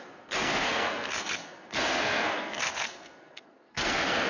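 Three shots from a 12-gauge Mossberg 500A pump-action shotgun, about half a second, two seconds and four seconds in. Each blast fades over about a second. Short clacks between the shots are the pump being worked.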